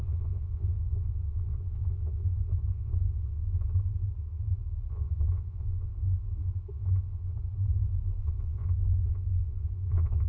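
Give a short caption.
Low, steady rumble of an off-road vehicle crawling along a rough, muddy trail, picked up by a camera mounted on its hood, with a few short knocks and rattles as it goes over bumps.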